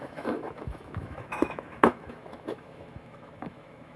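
Small plastic model-kit parts being handled on a work desk: scattered light clicks and rustles, the sharpest click about two seconds in.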